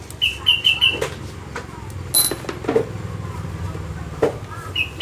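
Clinks and knocks of metal engine parts being handled while a Honda Vario 125 engine is taken apart by hand, with one sharp, ringing metallic clink about two and a half seconds in. A bird chirps in quick runs of four short high notes near the start and again near the end.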